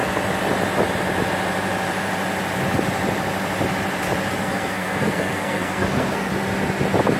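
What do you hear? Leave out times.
Boatyard travel lift's engine running steadily as the hoist lowers a wooden motor cruiser in its slings into the water.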